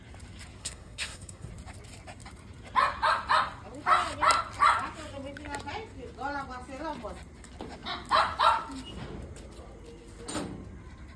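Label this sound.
puppy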